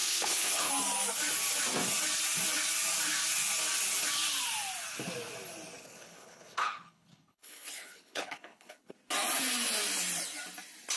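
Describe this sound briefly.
Small angle grinder with a sanding disc running against a pine board, a steady whine over gritty rubbing, its pitch dipping whenever the disc is pressed into the wood.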